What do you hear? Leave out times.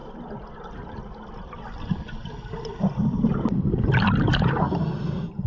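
Scuba diver breathing through a regulator underwater.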